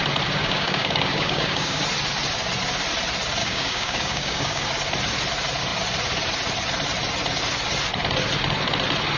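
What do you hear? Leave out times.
Homemade engine-driven circular sawmill running steadily.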